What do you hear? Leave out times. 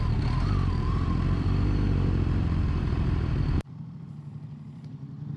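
Kawasaki Ninja H2 SX SE's supercharged inline-four motorcycle engine running steadily at low speed.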